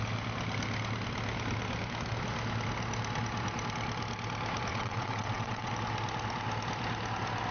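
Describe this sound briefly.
Farm tractor engines running steadily on a dirt pulling track.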